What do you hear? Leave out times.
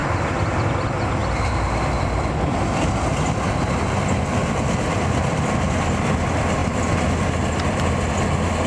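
John Deere combine's diesel engine running steadily at a standstill, a continuous low hum under a broad mechanical noise.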